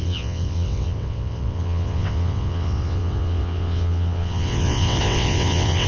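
Live steam model locomotive hissing steam over a low steady hum; the hiss swells and grows louder about four and a half seconds in.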